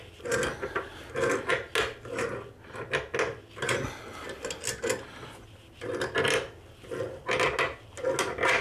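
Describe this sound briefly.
Threaded brass pipe fittings being turned tight with a hand tool.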